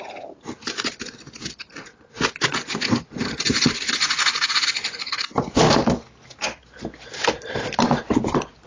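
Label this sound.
scrubbing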